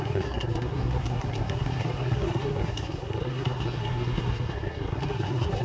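Motorcycle engine running steadily as the bike rolls slowly along, heard from the bike itself, with light clattering ticks over the hum.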